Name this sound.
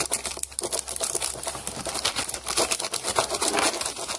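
paper crinkling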